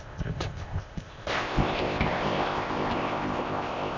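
Wind buffeting the microphone, then, about one and a half seconds in, the sudden steady rush of water running fast down a small, shallow stream through grass.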